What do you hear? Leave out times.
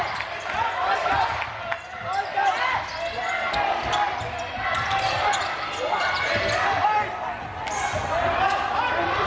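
A basketball bouncing on a wooden indoor court during a game, with irregular knocks of play and voices calling throughout.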